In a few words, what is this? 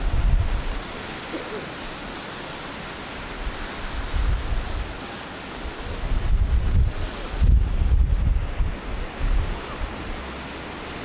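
wind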